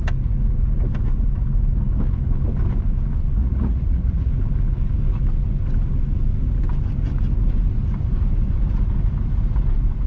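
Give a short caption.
Car driving slowly over a rough, patched road: a steady low rumble of engine and tyres.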